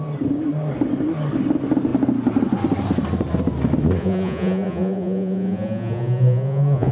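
Subaru Impreza rally car's turbocharged flat-four engine passing close at speed, then accelerating hard away with its pitch climbing steadily. The engine note cuts off abruptly about a second before the end as the driver lifts off.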